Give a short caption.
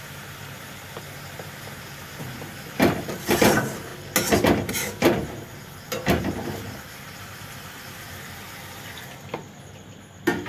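A flat steel spatula scrapes and knocks against a steel kadai as a thick masala is stirred.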